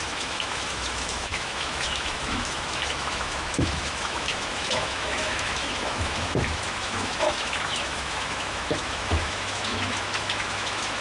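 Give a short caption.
Steady rain falling on a corrugated roof, with scattered drips and a few louder knocks.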